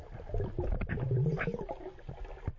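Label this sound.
underwater water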